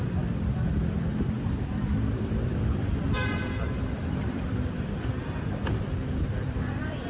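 Traffic and idling cars in a street with people talking around them, and a short car horn toot about three and a half seconds in.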